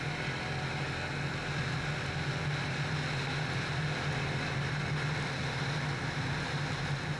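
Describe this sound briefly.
Quad bike (ATV) engine running steadily under way, with a continuous low drone that grows gradually louder.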